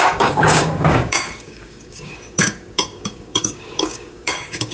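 A spoon scraping and clinking against a ceramic dish while almond-flour breading and spices are stirred together. A run of separate sharp clinks comes in the second half.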